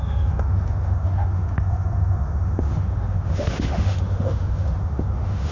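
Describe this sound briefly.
A steady low rumble with a handful of sharp clicks and knocks.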